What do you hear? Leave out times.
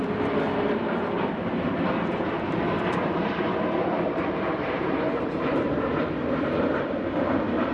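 A fixed-wing aircraft passing overhead.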